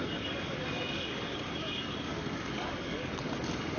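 Open-air construction-site ambience: a steady low rumble with distant voices, and a couple of sharp clicks about three and a half seconds in.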